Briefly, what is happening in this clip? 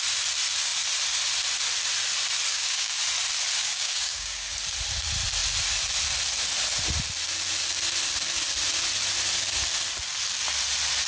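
Broccoli and chicken sizzling steadily as they fry in a hot pan, with a low thump now and then.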